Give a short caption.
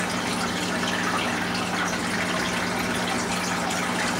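Aquarium filter running: a steady trickle and splash of water falling into the tank, over a low, constant hum.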